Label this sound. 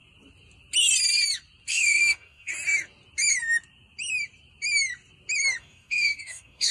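skunk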